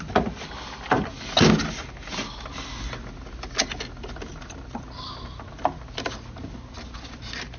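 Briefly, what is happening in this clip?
Door lock parts being handled and fitted by hand: scattered metal and plastic clicks, taps and rattles.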